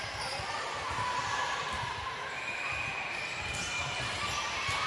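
Gymnasium hubbub during volleyball play: players' voices and calls echoing in a large hall, with volleyballs bouncing on the hardwood floor and a few sharp slaps and knocks.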